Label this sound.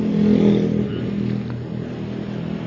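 engine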